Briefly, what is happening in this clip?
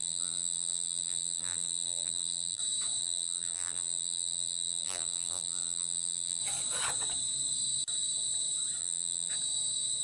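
Chorus of forest insects, crickets among them, keeping up a continuous high-pitched shrill at two pitches.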